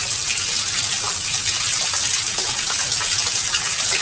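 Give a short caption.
Small backyard fish-pond waterfall.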